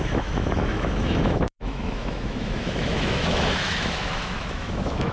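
Wind buffeting the microphone: a loud, steady rumbling noise, broken by an abrupt cut to silence for a split second about two seconds in.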